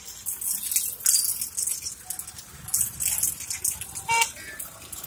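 Razor scraping over stubble on the jaw and neck, in short scratchy strokes. A brief high squeak near the end is the loudest sound.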